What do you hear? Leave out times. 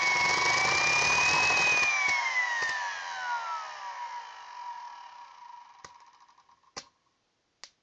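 Overvolted vacuum cleaner universal motor, fed through a variac straight to its brushes, running at very high speed with a loud high whine while its brushes spark heavily; the pitch sags and climbs again as the speed changes.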